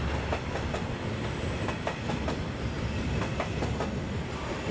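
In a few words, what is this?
freight train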